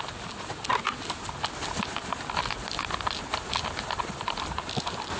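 Footsteps of a person walking while filming: a faint, irregular run of steps and light knocks, with two louder knocks about half a second in.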